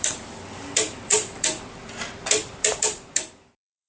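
A series of about nine short, sharp clicks at uneven intervals, stopping about three and a half seconds in.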